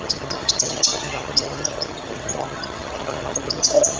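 Players' shoes squeaking and tapping and the ball being struck on a hard court surface during a small-sided football game. The sharp sounds are scattered, with the loudest about a second in and just before the end, over a background of voices.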